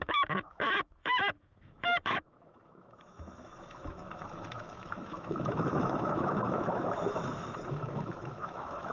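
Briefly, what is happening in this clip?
Scuba diver breathing underwater through a regulator: long rushes of exhaled bubbles, with runs of short clicks and knocks between the breaths.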